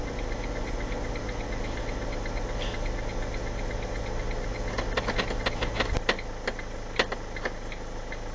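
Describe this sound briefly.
Vehicle engine and road noise, loud and steady.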